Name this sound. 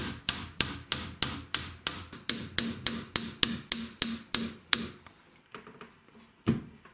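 hammer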